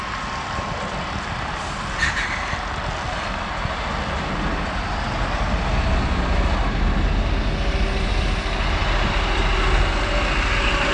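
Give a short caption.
Heavy buses and cars passing close by on a city road.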